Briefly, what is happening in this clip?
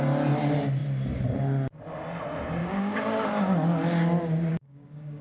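Rally cars driven hard on a stage, one after another in short cut-together clips.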